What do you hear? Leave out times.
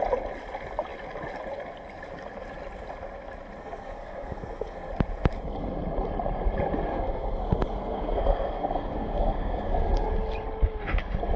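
Muffled underwater water noise, gurgling and bubbling.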